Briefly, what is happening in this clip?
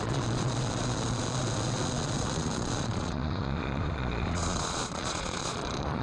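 Hype Edge 540 RC model aerobatic plane heard from on board: its electric motor and propeller run with a steady whine through the takeoff and flight, swelling and easing with the throttle, with air rushing over the onboard microphone.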